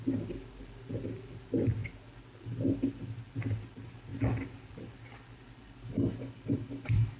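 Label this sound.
scissors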